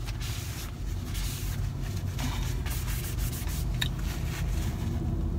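Soft rubbing and rustling of hands handling something, a run of short scratchy strokes with no words.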